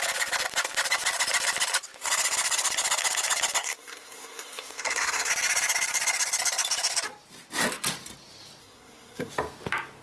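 Handsaw cutting through a short piece of timber: fast back-and-forth strokes in three runs with short pauses. It ends with a few sharp wooden knocks near the end.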